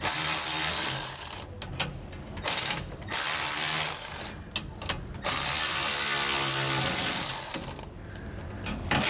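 Cordless electric ratchet running in about five short bursts, the longest in the middle, as it spins down and snugs the nuts on the U-bolts of a steering stabilizer bracket.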